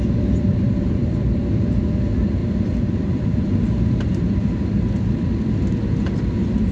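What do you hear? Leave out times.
Steady cabin noise of a jet airliner descending on approach to land: a constant low rumble of engines and rushing air, with faint steady hum tones over it.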